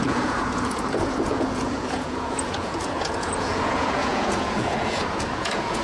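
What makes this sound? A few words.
hand tools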